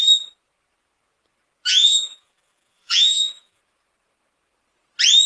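Domestic canary giving four short whistled calls, each a quick upward sweep that levels off into a clear high note, spaced a second or two apart.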